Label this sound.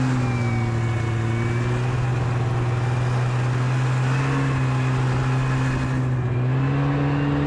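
snowmobile engine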